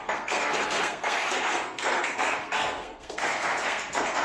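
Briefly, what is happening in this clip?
An audience applauding: a dense patter of many hands clapping.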